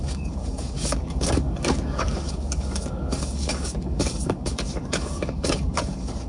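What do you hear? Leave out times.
Tarot cards being shuffled and handled: scattered soft clicks and taps at irregular intervals.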